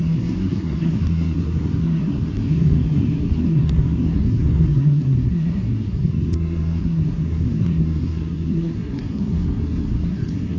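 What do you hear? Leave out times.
Kubota rice combine harvester's diesel engine running steadily, a low even hum with little change in speed.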